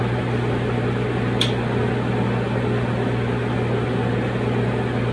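A steady low hum with an even hiss of room noise, and one short click about a third of the way through.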